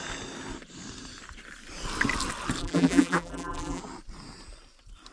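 A spinning reel being cranked to wind in line, with a man's heavy breaths and short grunts about two and three seconds in.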